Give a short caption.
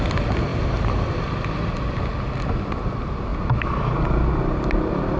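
Honda PCX150 scooter's single-cylinder engine running while riding, with tyre noise on a rain-wet road. The engine note rises and falls a few times as the throttle changes.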